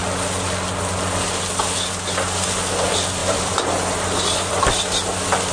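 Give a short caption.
Vegetables stir-frying in hot oil in a wok: a steady sizzle with the metal ladle scraping and clinking against the pan, over a low steady hum.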